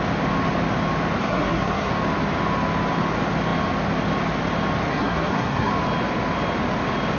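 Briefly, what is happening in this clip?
Fire truck engines running steadily: an even, continuous drone with a low hum and a thin, steady high whine over it.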